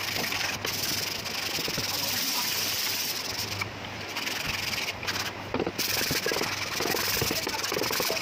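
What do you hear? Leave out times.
Small wooden blocks rubbed and scraped by hand against a wooden box, in short back-and-forth strokes with occasional light knocks of wood on wood.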